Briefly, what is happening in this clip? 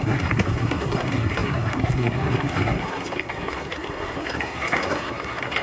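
Steady mechanical whirring of an electric trike under way on a rough chip-sealed trail: the front hub motor's low hum with drivetrain and tyre noise, and scattered clicks and rattles.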